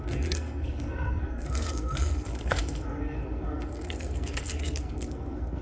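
Cooked rice being spooned into a hollowed-out pineapple half: soft wet squishing and light scraping of the serving spoon against the fruit, in scattered small bursts.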